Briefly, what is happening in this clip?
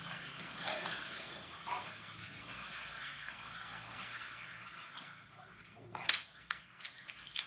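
Steady outdoor background hiss with scattered short crackles and rustles, like feet or bodies moving over dry leaf litter, and faint voices in the background.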